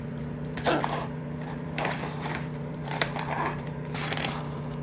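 Foil-lined freeze-dried meal pouch being opened and handled: several crinkling rustles of the stiff foil, the loudest about a second in and again near the end, over a steady low hum.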